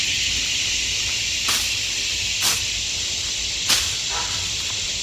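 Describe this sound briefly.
A hand-swung cane cutter slashing through tall grass in about six quick, unevenly spaced swishes, over a steady chorus of crickets and other insects.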